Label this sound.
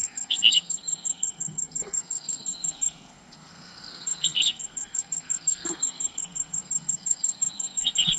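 insect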